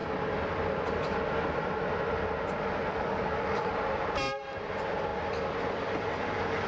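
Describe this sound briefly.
Class 43 (040-EC) electric locomotive and its loaded hopper wagons passing at close range. A steady humming tone rides over the rush of the train.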